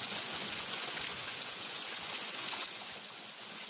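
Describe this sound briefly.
Heavy rain falling steadily as a constant hiss.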